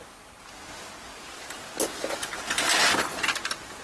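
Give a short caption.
Movement and handling noise in a small room.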